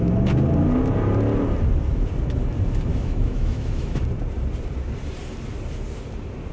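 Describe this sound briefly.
Ford F-150's 5.0-litre V8 heard from inside the cab while driving.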